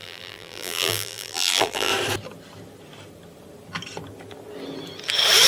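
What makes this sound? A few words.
drill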